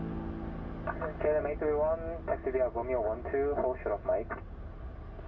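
Air traffic control radio transmissions, thin and cut off in the highs as through a radio speaker: one call from about a second in, a pause, then another starting near the end. A steady low rumble runs underneath.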